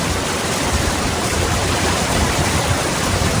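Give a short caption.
Ocean surf breaking.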